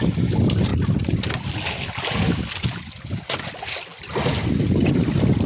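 Wind rumbling on the microphone over sea and boat noise on a small outrigger fishing boat, with a few sharp knocks.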